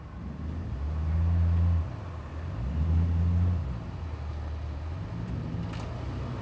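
The 4.0-litre straight-six of a Jeep Grand Cherokee WJ revs under load as it crawls through muddy ruts. It revs up in two strong pulses of about a second each, then makes a smaller rise near the end.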